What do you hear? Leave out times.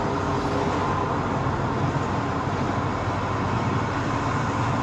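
Steady road and engine noise inside a car cruising on a motorway, growing slightly louder, with a few faint clicks.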